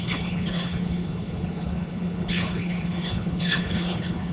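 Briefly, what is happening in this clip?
Uneven bars squeaking and creaking under a gymnast's swings, in short squeaks several times.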